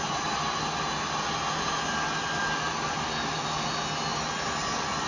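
Electric heat gun running steadily, its fan blowing hot air with a constant low hum, shrinking heat-shrink tubing over a freshly crimped lug on a heavy-gauge battery cable.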